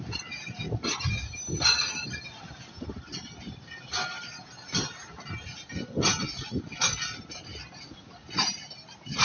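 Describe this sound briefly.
Freight train rolling past at close range: the wheels of covered hopper wagons knock and clank irregularly over the rail joints.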